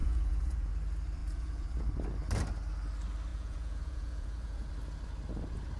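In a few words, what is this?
car engine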